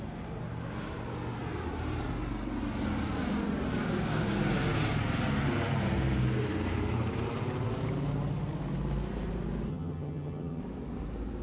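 Four-engine WWII bomber with radial piston engines flying over, its propeller drone growing louder to a peak about five and a half seconds in, then fading as it passes.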